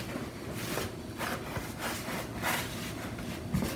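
Wooden spoon stirring a dry, sticky pizza dough in a plastic bowl: soft scraping strokes about once a second, with a sharper knock near the end.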